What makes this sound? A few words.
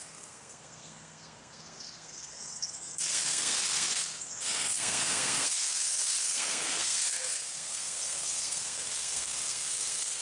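birds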